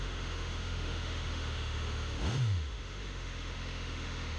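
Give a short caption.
MV Agusta F3's inline-three engine running under a moving rider, a steady note broken by a few short revs that rise and fall.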